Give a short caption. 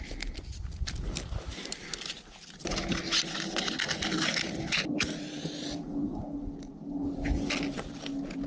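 Dry sticks and twigs snapping by hand, a run of sharp, irregular cracks.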